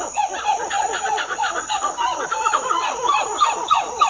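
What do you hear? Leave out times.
A group of Olalla's titi monkeys (Callicebus olallae) giving a dense chorus of rapid, repeated gobbling calls, many short notes overlapping, with a steady insect drone high above.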